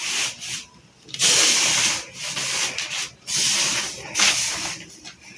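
Hands sweeping over a fitted bed sheet to smooth it: several separate swishing strokes of palm on fabric, the loudest about a second in.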